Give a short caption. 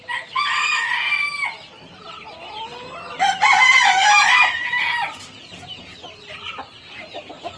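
Silkie chickens crowing and clucking.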